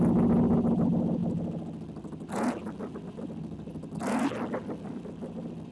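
Harley-Davidson Sportster 883's air-cooled V-twin, fitted with a Supertrapp SuperMeg 2-into-1 exhaust, firing up off the starter and running. It is blipped twice, about two and four seconds in, then settles to idle with a good, deep tone.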